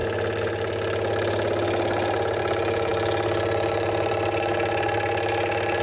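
Hawk G4 precision scroll saw running steadily while its blade cuts through a sheet of plexiglass, the speed turned down for plastic to keep the cut from fusing back together.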